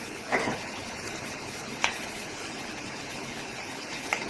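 Chopped onions and spices sizzling gently in a stainless steel kadai, with a spatula scraping and knocking against the pan about half a second in, at two seconds and again near the end.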